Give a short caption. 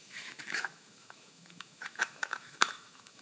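Hard plastic Apple EarPods case handled in the hands: short crinkly plastic rustles and a run of small clicks as the clear lid is pressed onto the case.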